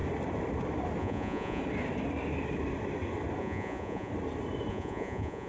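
Coaches of an Indian Railways express train rolling past on the rails, wheels and bogies running steadily. The noise slowly fades as the last coach, a luggage van, goes by and the train moves away.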